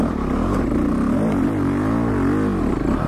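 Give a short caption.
Dirt bike engine revving hard under load as the bike climbs a steep, rough dirt hill, its pitch rising and falling again and again as the throttle is worked.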